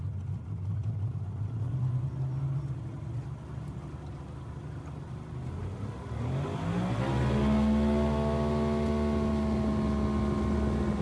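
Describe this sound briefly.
Tiller-steered outboard motor running at low revs.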